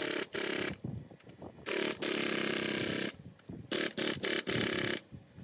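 Pneumatic impact wrench running on the wheel hub bearing bolts of a steering knuckle, in two bursts of about a second each, then three short blips near the end.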